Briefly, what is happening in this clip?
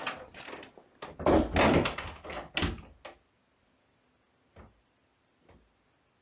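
A room door being opened and shut.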